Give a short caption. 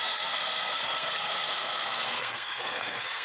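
Cordless drill boring through stacked 2x4 lumber.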